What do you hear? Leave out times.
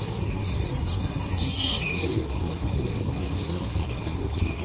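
Songbirds chirping and singing, with short calls scattered all through, over a steady low rumble.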